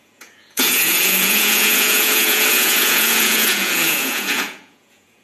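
Electric mixer grinder switched on with a click and running steadily for about four seconds, grinding soaked chana dal in its small steel jar, then winding down after it is switched off.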